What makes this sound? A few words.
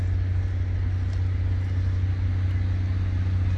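road traffic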